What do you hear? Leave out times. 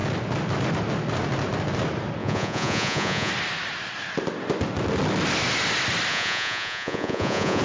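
Mascletà firecrackers exploding in a dense, continuous roll of bangs.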